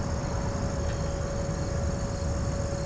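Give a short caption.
Steady chorus of insects chirping.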